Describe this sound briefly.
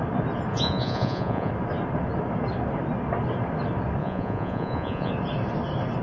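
Songbirds chirping and singing in short, scattered phrases over a steady low background rumble.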